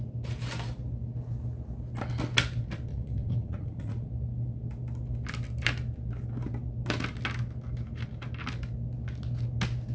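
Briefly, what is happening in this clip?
Plastic Lego baseplate handled, set down on plywood and pressed flat by hand: scattered sharp clicks and taps over a steady low hum.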